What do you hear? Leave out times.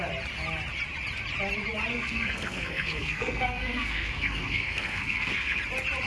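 A large flock of broiler chicks, about two weeks old, peeping continuously. Many short, high cheeps overlap into one steady chorus.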